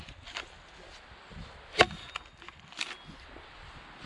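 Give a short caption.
Axe chopping into a log.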